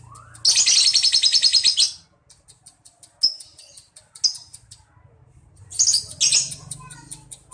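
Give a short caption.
Lovebird singing in shrill chattering bursts (ngekek).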